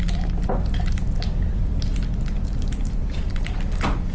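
A metal fork mashing diced avocado against the side of a ceramic bowl: soft squishing with scattered light clicks of the fork on the bowl, two of them a little louder.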